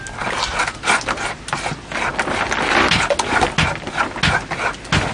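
Thin batter being mixed by hand in a plastic bowl with wet squelching, then beaten with a metal spoon that knocks against the bowl about every two-thirds of a second.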